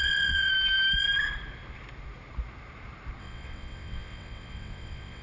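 Bicycle brakes squealing as the bike slows: one steady high-pitched squeal, about a second and a half long, that ends with a brief upward flick. Low road and wind rumble with faint thumps lies underneath.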